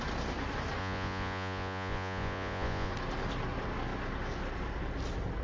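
Diesel semi truck running steadily as it pulls its trailers over dirt: an unbroken low rumble with a rush of noise, heard from the open cab window.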